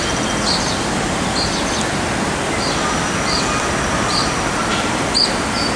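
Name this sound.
bird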